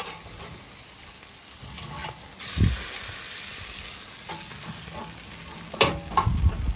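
Marinated chicken sizzling faintly in a wire grill basket over hot charcoal, a soft steady hiss with a few sharp clicks and crackles, the loudest about five and a half seconds in.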